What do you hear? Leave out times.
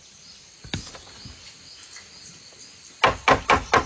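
Bamboo being chopped.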